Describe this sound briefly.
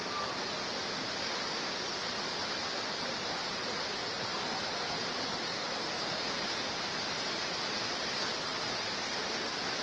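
Fast-flowing floodwater rushing through a flooded street, a steady unbroken noise of churning water.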